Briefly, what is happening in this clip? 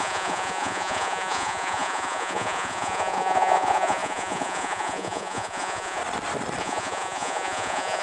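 Passenger train of private railroad cars passing at a distance, a steady rumble mixed with highway traffic.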